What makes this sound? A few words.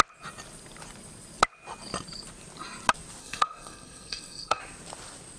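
cleaver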